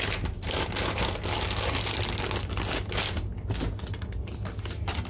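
Clear plastic packaging bags crinkling and rustling as they are handled, in irregular bursts with a few louder crackles.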